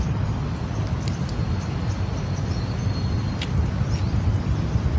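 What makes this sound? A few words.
outdoor ambience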